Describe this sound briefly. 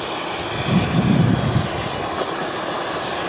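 NZR A class 4-6-2 Pacific steam locomotive A428 working a train, its exhaust chuffs growing louder as it approaches.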